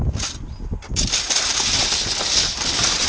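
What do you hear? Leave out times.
Clear plastic bags and packaging crinkling and rustling as gloved hands rummage through them in a metal bin.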